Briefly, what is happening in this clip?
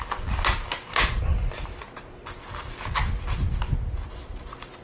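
Handling noise from a small collapsible fabric softbox being folded and fitted together by hand.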